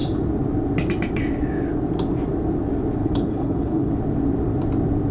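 Scattered short sharp clicks, about nine in all, with a quick run of four about half a second in, over a steady low room hum.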